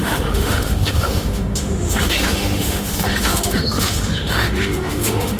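French bulldog puppy giving short whines and yaps in excited play, the loudest about two seconds in.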